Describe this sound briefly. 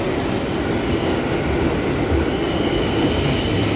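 R142A subway car running on the 4 line, heard from inside the car: a steady rumble of wheels on rail.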